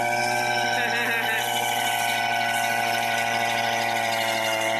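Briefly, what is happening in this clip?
Husqvarna chainsaw's two-stroke engine, mounted on a drift trike to drive its tire directly, running at high, fairly steady revs.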